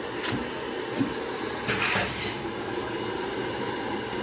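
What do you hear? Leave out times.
Kitchen handling noises: a few sharp knocks and clinks of a steel pot and a rustling of a plastic instant-noodle packet.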